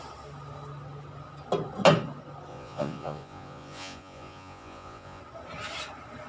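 Two sharp knocks about one and a half seconds in and a softer pair about a second later, with brief rubbing scrapes, over a faint steady hum.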